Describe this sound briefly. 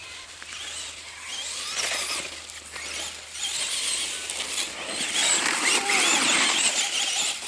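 Traxxas Stampede electric RC monster truck's brushed motor whining in repeated surges as it accelerates and spins donuts, with its tyres scrabbling on loose gravel.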